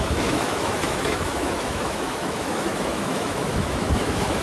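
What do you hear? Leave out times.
Fast, rough river water rushing around a drift boat, with wind rumbling on the microphone.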